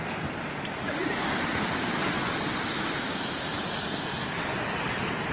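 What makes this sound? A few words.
ocean waves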